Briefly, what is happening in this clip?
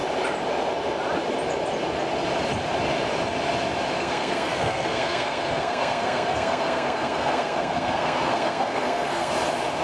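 Steady running noise inside a Saltsjöbanan Class C10 electric commuter train moving at speed: wheels rolling on the rails with light clicking from the track.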